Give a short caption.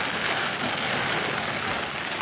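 Cannondale mountain bike rolling down a dry dirt and gravel single-track: a steady gritty hiss of tyres on the trail with many small scattered clicks and rattles.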